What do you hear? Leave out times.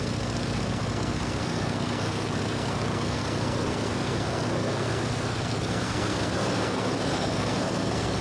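Floatplane engine running steadily, a droning engine noise heard inside the cabin.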